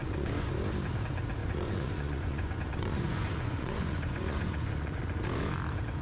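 Several ATV and dirt bike engines idling together, with repeated throttle blips rising and falling in pitch over the steady running.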